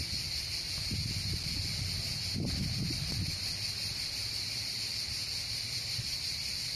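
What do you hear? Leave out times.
Steady high-pitched chirring of insects, with a few soft low bumps.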